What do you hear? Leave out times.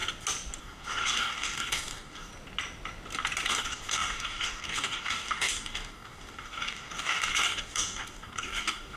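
Dillon SL900 shotgun-shell reloading press being cycled by hand.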